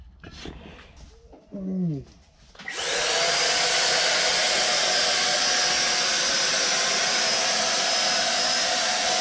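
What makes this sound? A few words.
paint sprayer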